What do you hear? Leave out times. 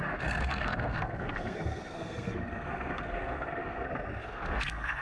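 Scuba diver's regulator breathing underwater.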